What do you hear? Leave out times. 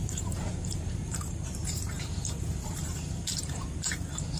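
A person chewing and biting food.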